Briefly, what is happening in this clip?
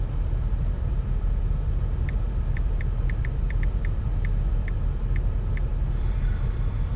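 Steady low rumble of a Ford F350 pickup idling, heard inside the cab.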